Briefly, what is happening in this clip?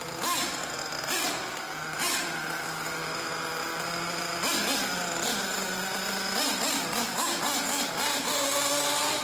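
Small nitro-fuelled RC car engine revving up and down over and over, its pitch rising and falling as the car drives around and past.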